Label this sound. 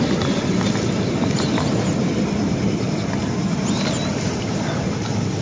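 monkey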